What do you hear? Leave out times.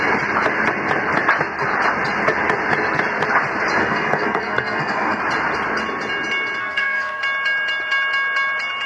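Freight train's hopper wagons rolling past close by, wheels clicking and rumbling over the rail.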